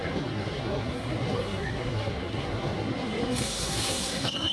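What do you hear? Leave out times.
A train running through the station, a continuous rumble of wheels on rails.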